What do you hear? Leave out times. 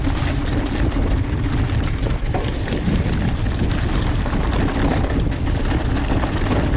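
Mountain bike descending a singletrack covered in fallen leaves: the tyres roll steadily through leaves and dirt, with wind buffeting the camera microphone.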